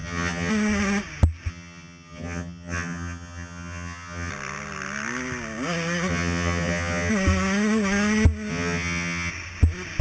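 Dirt bike engine revving, its pitch climbing and dropping again and again as the throttle opens and closes, heard close from the bike itself. Several sharp knocks cut through it, a few near the end.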